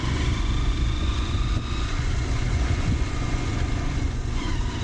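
Motorcycle engine running steadily while the bike is ridden along a road, under a heavy low rumble.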